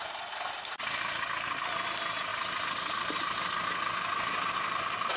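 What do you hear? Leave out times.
Ursus C-360 tractor's four-cylinder diesel engine running steadily, with the clatter of an old diesel.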